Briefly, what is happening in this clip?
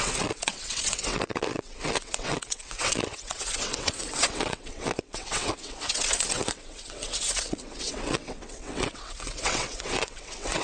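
Close-miked bites into frosty ice blocks: a dense, unbroken run of crisp crunches and crackles as the ice breaks between the teeth.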